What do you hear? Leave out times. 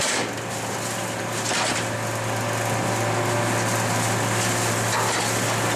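Garbage truck's engine and hydraulics running steadily under load while its rear compactor crunches and cracks refuse, with irregular clattering as the bin lifter tips green wheeled bins into the hopper.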